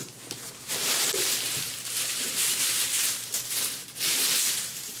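Packing tape on a cardboard shipping box being slit with a knife and torn away, a series of short scraping, tearing strokes.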